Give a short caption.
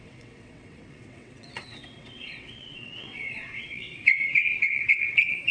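Green leafbird (cucak ijo) singing: a falling, warbling whistle.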